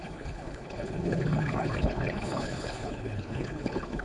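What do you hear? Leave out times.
Underwater sound of a scuba diver breathing.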